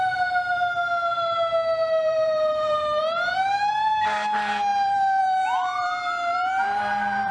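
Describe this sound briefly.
Fire apparatus sirens wailing as the trucks respond.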